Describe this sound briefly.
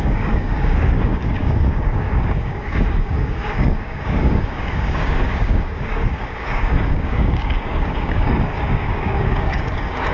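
Wind buffeting a chest-mounted GoPro Hero3's microphone on a moving bicycle.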